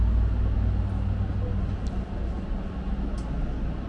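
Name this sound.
vehicle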